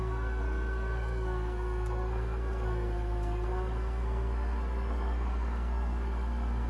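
Bearhawk light aircraft's piston engine idling steadily at about 1,100 rpm, heard from inside the cockpit, freshly started and still cold.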